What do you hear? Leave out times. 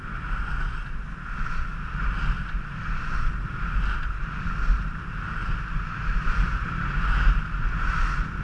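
Wind buffeting a head-mounted action camera during a downhill ski run, with skis hissing and scraping over packed snow in irregular strokes. A steady high tone runs under the rush.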